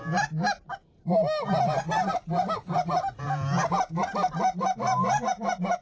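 Goose calls blown by hunters in the blind, working an approaching flock of lesser Canada and cackling geese: rapid, overlapping honks and clucks, several notes a second, with a short pause about half a second in and the calling falling off near the end.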